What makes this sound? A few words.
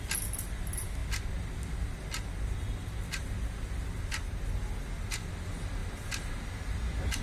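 clock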